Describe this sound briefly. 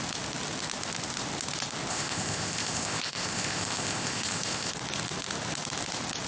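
Fire crackling.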